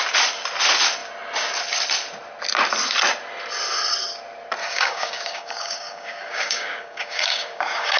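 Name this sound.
plastic bag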